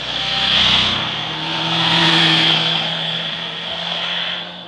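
Two motorcycles riding past at speed one after the other, their engines loudest about a second in and again just after two seconds in, then fading as they ride away.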